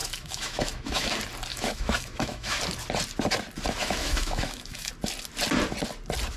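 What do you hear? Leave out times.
A flat wooden craft stick stirring and scraping a thick, wet paper-mâché and plaster of Paris mix in a plastic tub: irregular scrapes, squelches and clicks against the plastic, with a few dull knocks of the tub.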